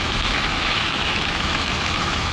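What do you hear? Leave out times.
Wind buffeting the microphone over the steady crunch of bicycle tyres rolling on a crushed-stone trail at riding speed.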